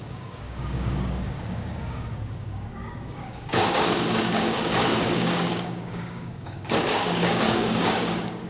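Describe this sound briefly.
Sewing machine stitching in three runs.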